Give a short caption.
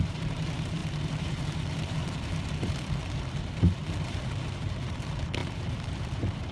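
Inside a car driving in heavy rain: a steady low rumble of road and engine noise with rain hissing on the windshield.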